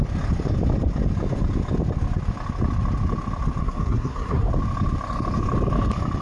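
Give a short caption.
Scania R520's V8 diesel engine idling steadily.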